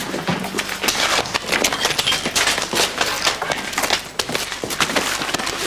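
Hurried running footsteps and a scuffle: a dense run of knocks and clatters as a man is chased down and grappled.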